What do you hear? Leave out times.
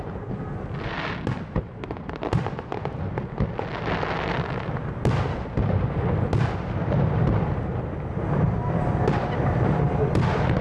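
Aerial fireworks shells bursting in rapid succession.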